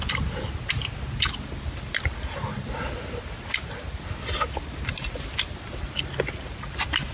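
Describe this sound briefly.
A person eating grilled catfish with the fingers: faint, irregular clicks and smacks of chewing and of picking at the fish.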